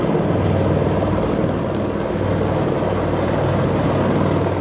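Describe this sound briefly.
Helicopter flying close overhead.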